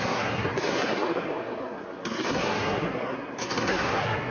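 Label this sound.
fireworks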